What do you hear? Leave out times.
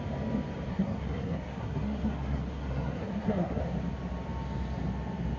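Cabin sound of a Hokuhoku Line HK100 diesel railcar running at speed: steady engine and wheel-on-rail noise.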